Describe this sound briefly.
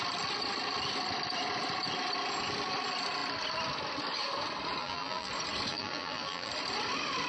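Electric motor and geared drivetrain of an RC4WD Trail Finder 2 (TF2) scale crawler whining under throttle as it climbs rock.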